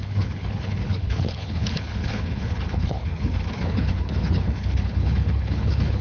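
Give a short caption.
Pickup truck driving over a rough dirt track, heard from the open bed: a steady low engine and road rumble with frequent knocks and rattles as it goes over the bumps.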